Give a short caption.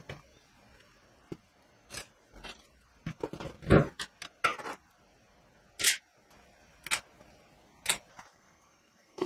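Scattered clicks, taps and handling noises of small parts on a wooden bench: a power plug is pushed into its socket, and cylindrical lithium-ion cells are set into a plastic cell holder.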